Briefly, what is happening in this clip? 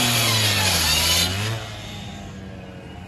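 Two-stroke rotary saw cutting into the sheet metal at the front of a burning car, its engine note sagging as the blade bites.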